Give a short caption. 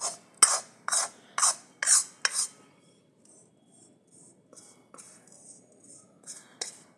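A metal ladle scraping and stirring through rice flour and ghee in an iron kadai, mixing the ghee into the roasted flour.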